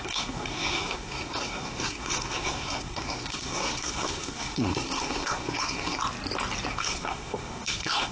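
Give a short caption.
Close-up eating of extra crispy fried chicken: biting through the fried crust and chewing, with irregular crunches and wet mouth clicks throughout, loudest at the first bite.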